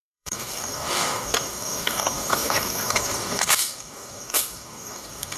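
Clicks and clacks of a Glock 17 Gen5 pistol and its magazine being handled, with a loud sharp double clack a little past halfway and one more sharp click about a second later. A steady chorus of insects runs underneath.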